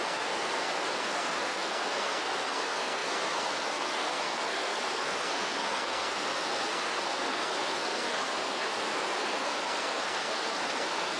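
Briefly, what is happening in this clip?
Whitewater rapids cascading over rock ledges: a loud, steady rushing of water.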